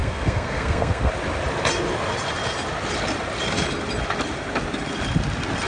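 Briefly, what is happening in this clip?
Case IH JX65C tractor's diesel engine working under load as it pulls a mouldboard plough through stubble, with scattered clicks and rattles from the plough and wind buffeting the microphone.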